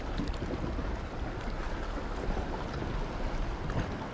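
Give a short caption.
Wind buffeting the microphone over the wash of sea waves against rocks, a steady rushing noise. A few faint clicks come from hands handling fishing tackle.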